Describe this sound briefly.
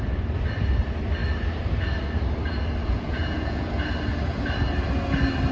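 Amtrak train hauled by an ACS-64 electric locomotive rolling in alongside the platform, with a steady deep rumble from wheels and motors and slowly falling tones as it slows.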